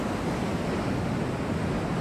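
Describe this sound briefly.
Steady rush of ocean surf and breaking waves.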